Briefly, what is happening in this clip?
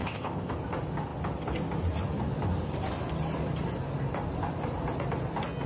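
Metal ladles and spatulas clinking and scraping against steel woks during stirring, with frequent short knocks over a steady low rumble.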